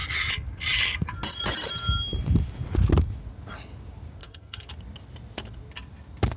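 Steel hand tools (socket, extension bar and Torx bit) knocking and scraping against metal as they are fitted up to a flexplate bolt: a short scraping rustle twice, one loud ringing clank about one and a half seconds in, a dull thump a second later, then a run of small metal taps and clicks.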